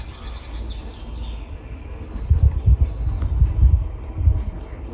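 Small birds chirping in short, high calls, played through a laptop speaker from a bird video. Several dull low thumps come in the middle.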